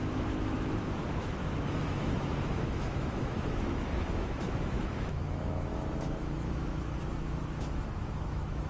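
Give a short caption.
Royal Enfield Continental GT 650's 648 cc parallel-twin engine running at a steady cruise through an aftermarket Powerage exhaust, mixed with loud wind rush.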